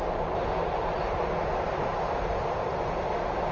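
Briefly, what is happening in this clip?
SEPTA Broad Street Line subway car running at speed through the tunnel, heard from inside the car: a steady, unbroken noise of wheels on rails and car motion.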